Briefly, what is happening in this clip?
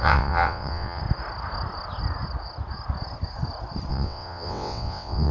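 Insects chirring: a steady, finely pulsing high-pitched trill.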